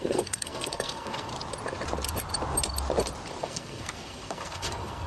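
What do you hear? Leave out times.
Steel bolts and washers clinking, jingling and scraping as they are handled and pushed through a wooden block.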